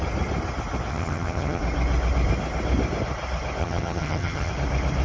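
CAT 992G wheel loader's large V8 diesel engine idling steadily, a deep even drone from its twin exhaust stacks.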